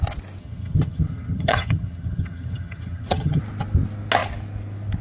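Shovel blade striking and digging into stony earth, five sharp strikes about a second apart.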